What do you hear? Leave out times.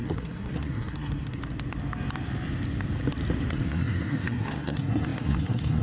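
Ride noise from a Honda Giorno scooter on a wet road: wind rush and the scooter's running drone on an action camera, sprinkled with many small ticks of raindrops hitting the camera, over a faint steady high whine.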